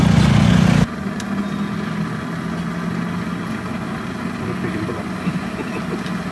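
A motor engine idling steadily with a low, even hum. For the first second a louder low rumble lies over it, which cuts off suddenly about a second in.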